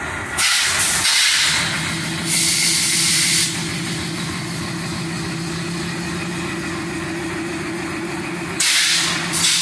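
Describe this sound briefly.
Diesel train heard from on board.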